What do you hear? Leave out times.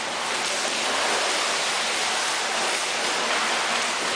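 Continuous splashing and churning water from swimmers' overarm front-crawl strokes in a pool, heard close to the water's surface.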